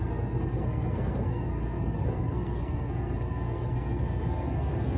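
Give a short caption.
Steady engine drone and tyre noise heard from inside a moving vehicle's cab on a wet highway.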